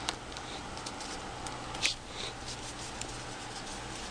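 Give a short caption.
Steel balls and rings of a skateboard ball bearing clicking lightly as fingers work the last ball into place between the inner and outer rings.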